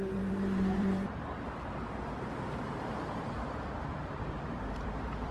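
Road traffic noise from cars on a multi-lane road: an even rumble and hiss. For about the first second a steady low hum lies over it, then cuts off.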